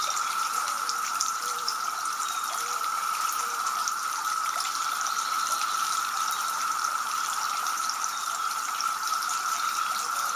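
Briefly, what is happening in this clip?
Two-tier garden fountain running, water splashing steadily from the upper bowl into the lower basin.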